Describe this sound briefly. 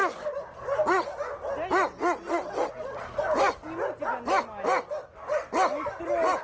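Many dogs barking and yelping at once, a dense chorus of short overlapping barks with no break.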